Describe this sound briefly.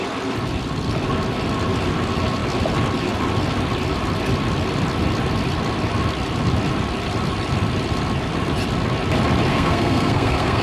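Road traffic heard from a moving bicycle.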